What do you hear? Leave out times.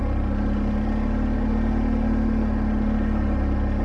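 Can-Am ATV engine running steadily at a low trail speed, heard from the rider's seat, with its pitch wavering slightly as the throttle shifts.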